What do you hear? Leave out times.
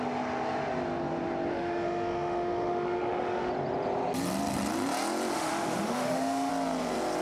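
Drag race car engines at the starting line, idling and being revved up and down over and over. The sound changes abruptly a couple of times as it switches from one car to another.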